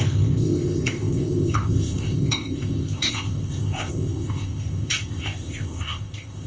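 A metal spoon clinking and scraping against ceramic dishes several times while eating, over a steady low hum that fades out near the end.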